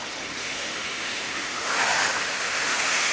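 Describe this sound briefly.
Hundreds of desi magur catfish splashing and churning the shallow water of a crowded farming tank, a steady mass of splashing.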